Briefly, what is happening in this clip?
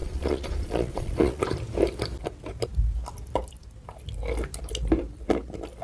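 Close-up chewing of wet chalk coated in chalk paste: moist, squishy mouth sounds with many small crackles and clicks.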